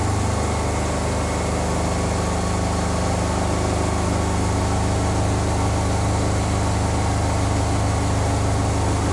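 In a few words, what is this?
washing machine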